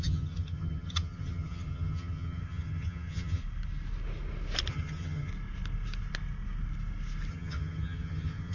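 A steady low rumble of wind on the microphone, with small clicks and rustles from a strap and its metal buckle being pulled through and fastened around a gate and fence post. A sharper click comes about halfway through.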